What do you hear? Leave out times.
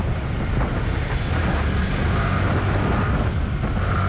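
Motorcycle engine running steadily on the move, with wind on the microphone and surrounding road traffic.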